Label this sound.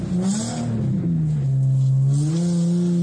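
car engine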